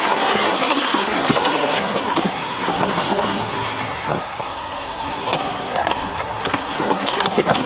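Plastic sled loaded with ice-fishing gear dragged over ice and crusty snow: a steady scraping with many small clicks and crunches.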